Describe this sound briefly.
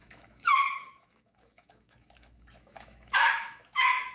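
A dog chewing and crunching soaked kibble from a stainless-steel bowl, with many small clicks throughout.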